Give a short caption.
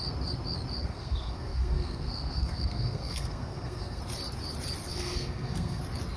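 A cricket chirping faintly and steadily, in short trains of rapid high-pitched pulses.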